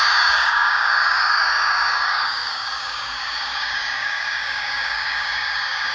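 Rapido Trains RDC-1 model rail car running along the track, giving a steady rushing noise with little bass. It is loudest as the car passes close and drops about two and a half seconds in as it moves away.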